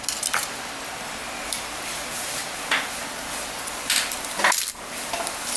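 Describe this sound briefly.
Scattered small clicks and metal clinks of steel tweezers and iPhone parts being handled and set down on a repair bench while a phone is taken apart.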